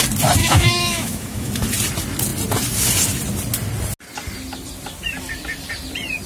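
Goat bleating once, briefly, about a second in, over scattered clicks of hooves on a stone path. After a sudden cut about four seconds in come faint high chirps of birds.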